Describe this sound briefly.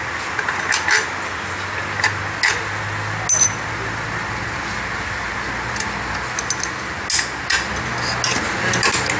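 Hand tools clicking and clinking against metal engine parts during disassembly: several sharp metallic clicks spread unevenly over a steady low hum.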